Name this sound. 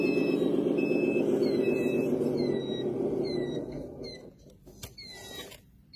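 RC truck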